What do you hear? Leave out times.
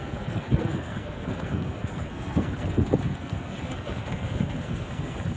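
Vehicle cabin noise while driving on a rough dirt road: a steady engine and road rumble, with frequent short knocks and rattles as the vehicle jolts over bumps, and some wind on the microphone.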